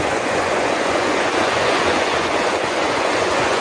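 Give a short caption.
Small sea waves breaking close by and washing up a sandy beach.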